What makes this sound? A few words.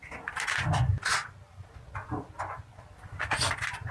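handling noise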